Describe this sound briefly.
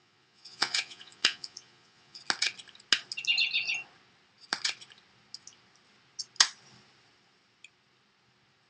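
Plastic clicking from a Respimat soft mist inhaler being primed over and over: the clear base twisted with runs of ratchet clicks until it clicks into place, the cap flipped, and the dose release button pressed with a sharp click, in three rounds. A few short high squeaks come in among the clicks.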